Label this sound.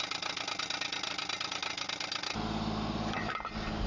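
post driver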